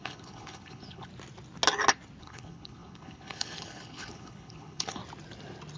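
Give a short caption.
Close-miked eating sounds: scattered wet clicks and smacks of chewing and of fingers pulling apart a whole boiled chicken.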